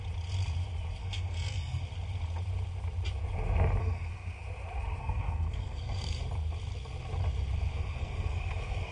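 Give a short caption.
Marsh boat engines running hard and steadily as the boats push up a narrow, overgrown ditch.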